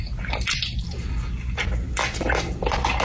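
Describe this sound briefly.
Close-up eating of extra-spicy instant ramen: noodles slurped and chewed, with a metal fork clicking and scraping against a plastic tub. The sounds are short and irregular, a few sharper ones standing out, over a faint low hum.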